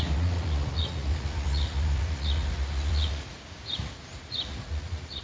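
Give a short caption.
Outdoor ambience.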